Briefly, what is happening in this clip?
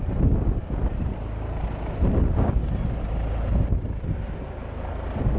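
Rescue helicopter hovering overhead: steady rotor and engine noise, with gusty wind buffeting the microphone.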